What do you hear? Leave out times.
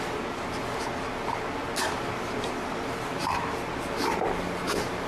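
Golden retriever playing on its back on a foam mat: a string of short, sharp dog noises and scuffles, about eight in all.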